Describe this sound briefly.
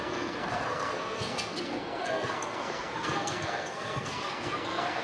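Basketball being dribbled on a hardwood gym floor, repeated bounces in a large hall, over constant crowd voices from the bleachers.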